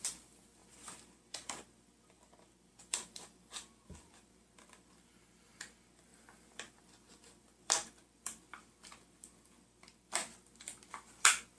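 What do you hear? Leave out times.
Plastic packaging of a two-tube epoxy kit being forced open by hand.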